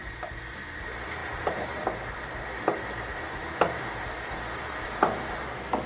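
Wooden spoon stirring margarine into boiling sugar water in an enamel pot, knocking against the pot's side at irregular intervals about once a second, over a steady hiss.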